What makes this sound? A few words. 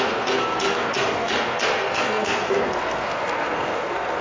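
model train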